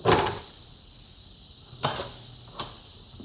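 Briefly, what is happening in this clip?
Vintage 1970s BSR MiniChanger record changer being started by hand: a few clicks and clunks from the control lever and changer mechanism as the tonearm swings onto the record.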